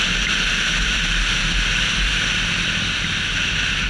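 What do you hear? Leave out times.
Sport motorcycle's engine running at track speed with wind rushing over the bike-mounted microphone.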